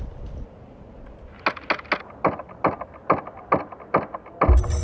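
HPA-powered airsoft AKM firing on semi-auto: a string of about a dozen sharp, quick shots, roughly three to four a second, starting about one and a half seconds in. A loud low rumble comes in near the end.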